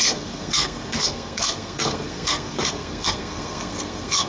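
Metal ladle scraping around a metal kadhai as besan is stirred and roasted in ghee. A quick, uneven run of sharp scrapes comes about two a second, with a short pause near the end.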